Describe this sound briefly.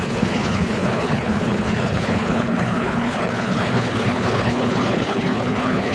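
Korail KTX-1 high-speed train cars running past a station platform: a steady, continuous noise of wheels on rail.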